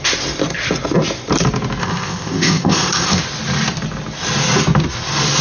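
Toy Miele washing machine's small electric motor humming steadily as it turns the drum, with irregular knocks and rattles on top, the sharpest about two and a half seconds in.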